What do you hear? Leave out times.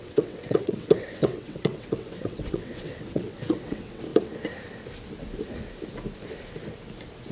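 Screwdriver turning the center screw of a metal outlet cover plate: faint, irregular small clicks and scrapes of metal on metal.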